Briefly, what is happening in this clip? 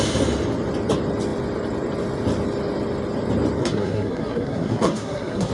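ROPA Maus beet cleaner-loader running, with its conveyor dropping sugar beet into a truck body with scattered knocks.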